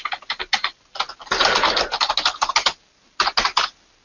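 Computer keyboard typing: quick runs of keystrokes, a dense run through the middle and a short burst near the end.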